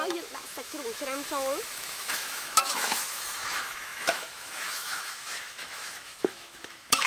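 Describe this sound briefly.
Red curry paste and chicken pieces sizzling in a large aluminium wok as they are stir-fried with a metal ladle.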